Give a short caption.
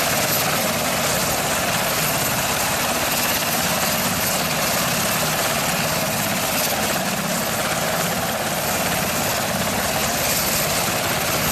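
UH-60 Black Hawk helicopter running on the ground, its twin T700 turboshaft engines turning the main rotor, giving a loud, steady turbine rush and whine that does not change.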